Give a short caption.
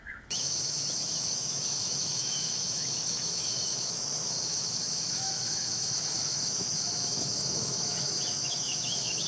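Insect ambience: a steady high insect drone over a low background rumble.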